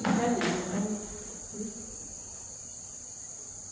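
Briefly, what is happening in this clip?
Insects chirring in a steady, high-pitched drone.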